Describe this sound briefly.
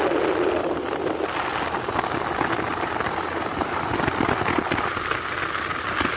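Vehicle travelling fast on a paved road: a steady, loud mix of engine, tyre and wind noise.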